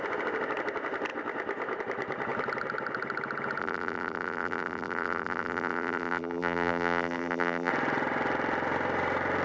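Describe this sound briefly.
Motorcycle engine running steadily while riding, its note shifting a few times.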